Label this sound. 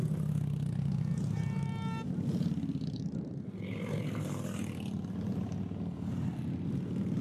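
motorcycle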